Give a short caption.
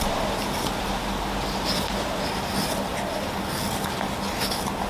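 A carving knife taking small slicing and scraping cuts in a green nectarine-wood fork blank, a scatter of faint scrapes and clicks.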